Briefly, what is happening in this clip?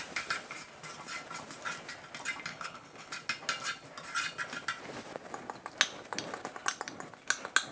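Wooden chopsticks stirring and tossing spaghetti in a nonstick pan, mixing the egg and cheese into a creamy carbonara sauce.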